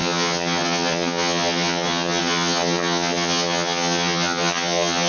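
Steady hiss of running and splashing water at a fish stall.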